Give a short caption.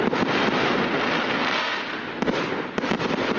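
Fireworks display.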